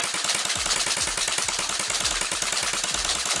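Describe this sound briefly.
Airsoft gun firing on full auto.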